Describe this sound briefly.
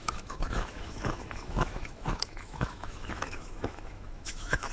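Frozen shaved ice being bitten and chewed close to the microphone: a run of crisp, irregular crunches and crackles.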